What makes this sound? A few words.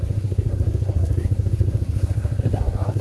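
motor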